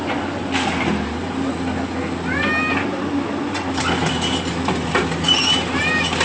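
A Hyundai hydraulic excavator's diesel engine running steadily while it demolishes a house, with knocks and crashes of falling brick and roof rubble. Over it, a few short high calls that rise and fall come every second or two in the second half.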